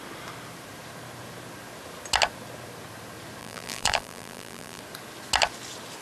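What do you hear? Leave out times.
Small screwdriver tip scraping and picking at rust on the steel frame of a seized Tokarev pistol.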